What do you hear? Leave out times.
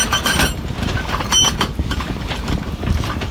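Hydraulic rock breaker on a Hidromek 140 tracked excavator hammering rock, over the excavator's running diesel engine. It starts with scattered sharp knocks.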